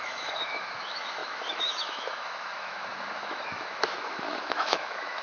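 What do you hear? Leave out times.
Steady background noise with small birds chirping now and then, and a few faint knocks.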